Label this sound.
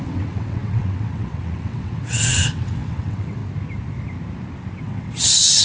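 breathing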